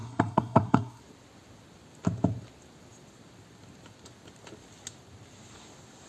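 Light knocks from handling: five quick taps in under a second, then two more about a second and a half later.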